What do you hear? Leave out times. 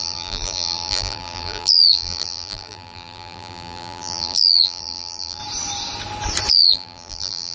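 Caged white-eyes calling.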